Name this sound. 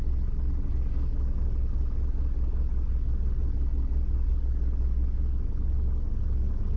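engine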